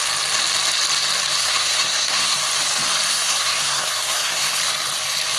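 Crispy flour-coated tofu cubes sizzling in a hot wok of tomato and green chili sauce as a spatula turns them: a steady frying hiss.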